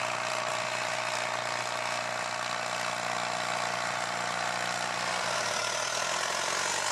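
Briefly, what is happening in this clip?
Zetor 10145 tractor's diesel engine running steadily.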